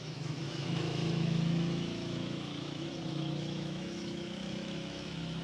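A steady, low-pitched motor hum that swells about a second in and then settles.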